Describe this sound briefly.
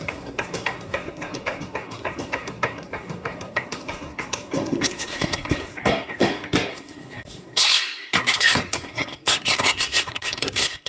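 Garage wheel work on a minivan.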